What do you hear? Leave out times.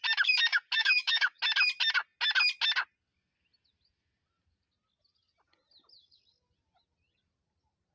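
Grey francolin (teetar) calling.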